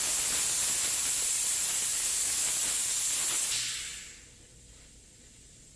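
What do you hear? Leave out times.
Compressed-air gravity-feed spray gun spraying.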